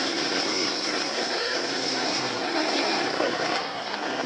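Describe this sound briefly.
Yamaha TW200 dual-sport's air-cooled single-cylinder four-stroke engine running under load up a dirt trail, its pitch rising and falling with the throttle.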